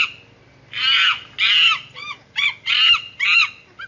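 Baboon screaming in alarm: about eight short, high, harsh calls in quick succession, a few of them longer and louder than the rest.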